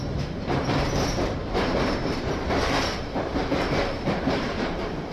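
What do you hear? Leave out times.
London Underground 1992 Tube Stock train heard from on board, running through the deep-level tube tunnel: a steady rumble of wheels on rail.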